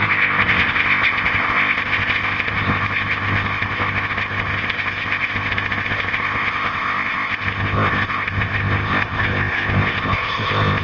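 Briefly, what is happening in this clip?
Homemade quadcopter's brushless motors and propellers running steadily in flight, with small rises and falls in pitch. Heard up close from the frame, right beside one motor.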